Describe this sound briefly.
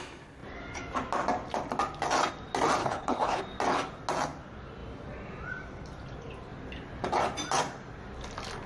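A spoon stirs a tempering of mustard seeds and curry leaves crackling in hot oil in a metal kadai.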